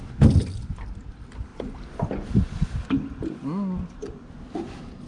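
Knocks and bumps of handling in a small fishing boat as a caught bass is dealt with, one loud knock about half a second in, over a low rumble.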